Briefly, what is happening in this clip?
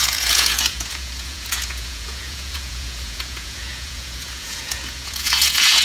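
Dry, papery skin of a red onion being peeled off by hand, crackling and tearing in bursts.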